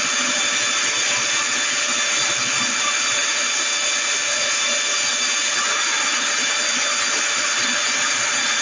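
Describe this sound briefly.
Steady mechanical whirring with several high, fixed whining tones, unchanging throughout.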